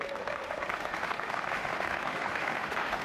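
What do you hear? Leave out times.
A crowd applauding: many hands clapping in a dense, even patter.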